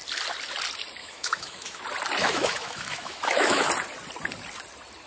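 Hooked rock bass splashing and thrashing at the water's surface as it is reeled in, in three bursts of splashing, the last two the loudest.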